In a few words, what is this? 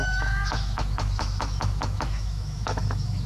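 rooster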